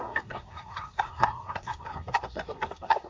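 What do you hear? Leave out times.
Chickens clucking and calling, a dense run of short calls with a few longer held notes.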